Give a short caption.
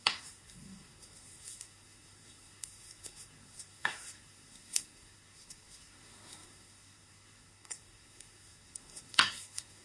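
Metal knitting needles clicking lightly against each other as stitches are worked, a few scattered ticks in near silence.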